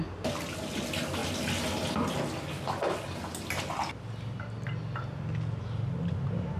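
Foamy starch water on boiling rice being skimmed with a perforated steel ladle: a steady watery hiss with a few scrapes of the ladle on the pot, dropping to a quieter low hum about halfway through.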